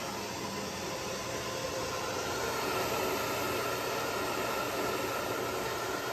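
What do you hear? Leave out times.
Somoya handheld hair dryer running steadily, a rushing hiss of air with a faint motor whine, blowing through hair pulled along a round brush.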